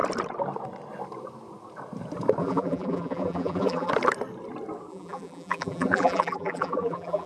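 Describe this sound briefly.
Scuba diver breathing underwater through a regulator.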